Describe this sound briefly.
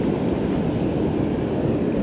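Surf breaking on the beach with wind buffeting the microphone: a steady rushing noise.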